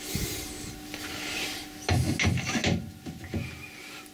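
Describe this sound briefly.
A homemade steel ball-turning tool being handled and fitted onto a metal lathe's carriage.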